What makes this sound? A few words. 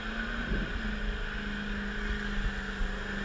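truck engine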